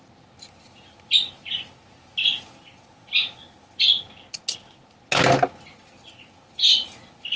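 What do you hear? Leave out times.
Folded wallpaper and book pages being handled and cut with scissors.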